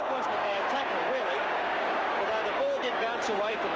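A man's voice talking over a steady haze of crowd noise in an old television broadcast of an Australian rules football match.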